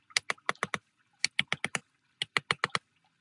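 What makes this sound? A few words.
knocking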